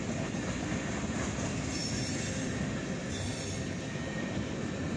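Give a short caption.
A freight train's cars (boxcars, covered hoppers and tank cars) rolling past close by: a steady, continuous noise of steel wheels on rail that never lets up.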